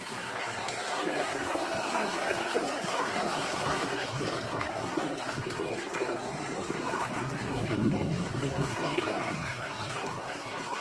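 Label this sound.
water outflow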